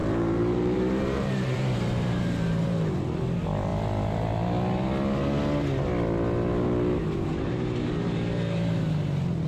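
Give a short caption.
Pit bike engine heard onboard while lapping a tight track.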